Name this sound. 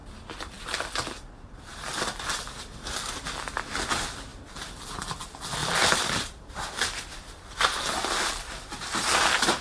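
plastic wrap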